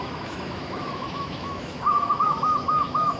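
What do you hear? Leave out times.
Birds calling.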